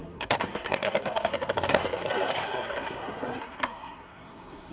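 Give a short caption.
Skateboard wheels rolling over concrete and brick paving, broken by sharp clacks of the board popping and landing.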